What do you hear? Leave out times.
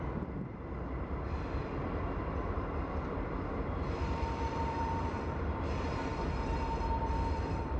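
Diesel-electric freight locomotives approaching, their low engine rumble growing steadily louder.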